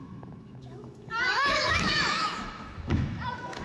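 A group of young children shout together for about a second, their high voices overlapping. About three seconds in comes a single thud on the wooden floor.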